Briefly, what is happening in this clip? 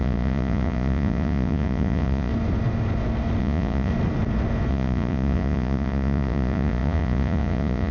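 Kawasaki Ninja 400's 400cc parallel-twin engine running steadily in sixth gear at highway cruising speed.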